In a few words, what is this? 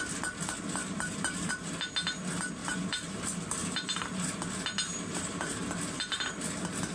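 hammer on anvil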